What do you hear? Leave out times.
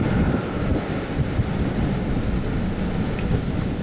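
Strong thunderstorm inflow wind buffeting the microphone and vehicle.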